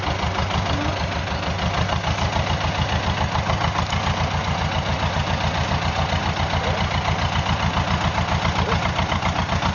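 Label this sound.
tractor engine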